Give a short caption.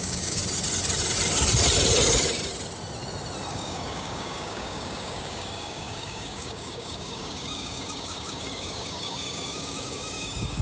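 Whine of an RC rock crawler's brushed electric motor and gears as the truck drives through beach sand.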